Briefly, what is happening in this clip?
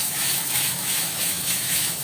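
Chinese kale, onion and salted fish sizzling in oil in a frying pan.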